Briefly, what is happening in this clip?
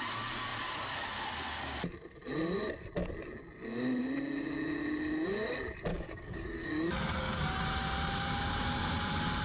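Electric mini bike motor whining while it is ridden fast, its pitch rising as it accelerates, over wind and tyre noise. It comes in a few short clips cut together.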